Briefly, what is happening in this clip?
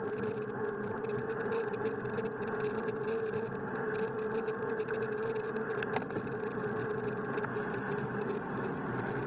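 Steady rushing of wind and road noise from a bicycle ridden fast on asphalt, with frequent small rattles and clicks.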